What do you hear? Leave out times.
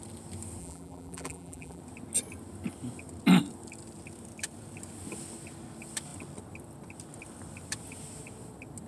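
Inside a car's cabin.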